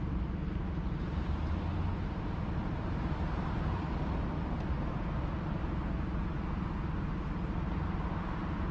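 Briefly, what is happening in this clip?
Steady low rumble of road traffic waiting at a light.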